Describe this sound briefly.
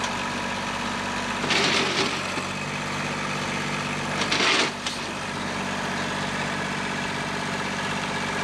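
Kubota L2501 compact tractor's three-cylinder diesel engine running steadily as the tractor drives.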